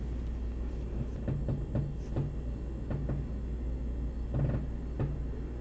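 A few soft scattered taps and rustles from hands moving close to the microphone, over a steady low hum.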